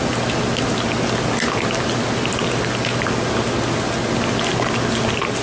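Shiba Inu eating soft sweet potato pudding: small, scattered wet chewing clicks, with one sharper click about a second in.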